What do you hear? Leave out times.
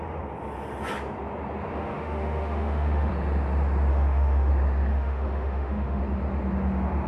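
Heavy trucks' diesel engines running on a road, a deep rumble that swells and fades several times as vehicles pass or pull.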